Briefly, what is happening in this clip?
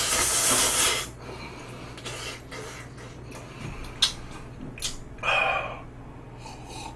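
A person eating Buldak spicy stir-fried noodles with chopsticks.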